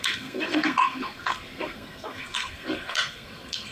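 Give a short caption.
Close-miked eating sounds of a person eating chicken curry by hand: irregular short wet smacks, clicks and chewing noises from the mouth and fingers.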